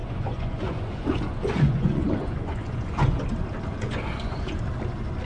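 Wind on the microphone and water lapping against a small boat's hull, a steady low rumble with a few faint knocks.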